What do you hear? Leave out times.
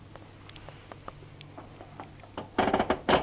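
Clicks and knocks from the programme selector dial of a Zanussi FJ1093 washing machine as it is gripped and turned by hand.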